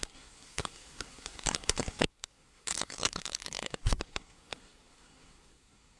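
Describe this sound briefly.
Irregular clicks and short crackly bursts of clicking from a computer mouse being clicked and handled, with quiet gaps between them.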